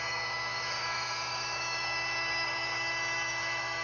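Spindle of a gantry CNC milling machine running steadily as an end mill cuts an aluminium block under a spray of cutting coolant: a steady whine of several high tones over a hiss.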